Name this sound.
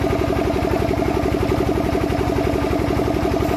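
band saw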